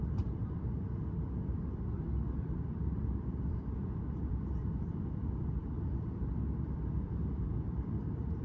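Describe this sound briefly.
Steady cabin noise of a Boeing 737 MAX 8 in flight: a loud, even low rumble of its CFM LEAP-1B engines and the airflow, heard from inside the cabin, with a faint steady hum that fades in and out.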